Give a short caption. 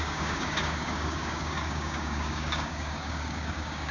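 Compact tracked rice combine harvester running steadily while cutting and threshing ripe paddy.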